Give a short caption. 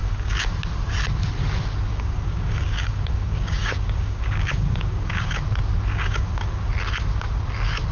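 Spoon scorp paring thin shavings from the inside of a dried willow spoon bowl.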